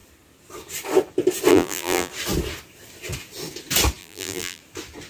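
A puppy moving about and chewing under a table: faint, irregular scratching, rustling and light knocks.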